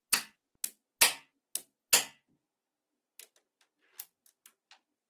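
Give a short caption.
Small magnetic balls clicking and snapping together as blocks of them are pressed into place.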